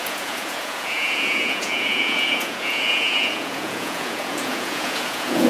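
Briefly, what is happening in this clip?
Steady rain falling into a puddle on bare ground, with the patter and tick of single drops striking the water.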